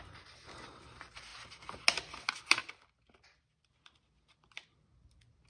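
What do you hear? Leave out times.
Sheet of paper rustling faintly as it is handled against a steel broadhead's edge.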